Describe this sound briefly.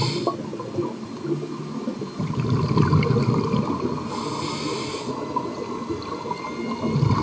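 Scuba regulator breathing heard underwater: a short hiss on each inhale.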